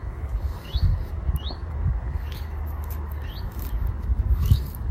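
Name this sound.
bird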